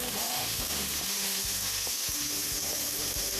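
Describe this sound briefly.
Chopped cabbage, tomato and tofu sizzling in a frying pan while being stirred, with a steady frying hiss.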